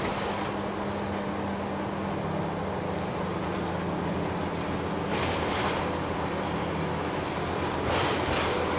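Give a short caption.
Interior of a Scania OmniCity single-deck bus on the move: a steady diesel engine hum with road noise.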